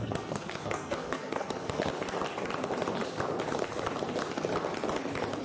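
Audience applause: many people clapping steadily in a dense, even patter.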